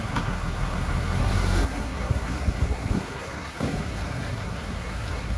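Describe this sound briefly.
Heavy diesel machinery running.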